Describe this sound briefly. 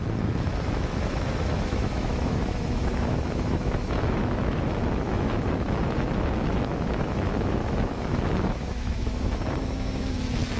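Multirotor drone's motors and propellers heard through its onboard camera: a loud, steady rush of prop wash and wind on the microphone.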